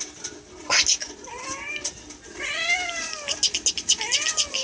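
Orange tabby cat meowing three times, each meow rising and falling in pitch, the middle one the longest. A loud sharp rustle comes about a second in, and a run of light clicks near the end.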